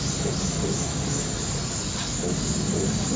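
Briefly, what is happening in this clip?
Cicadas in a steady, high-pitched summer drone that never lets up.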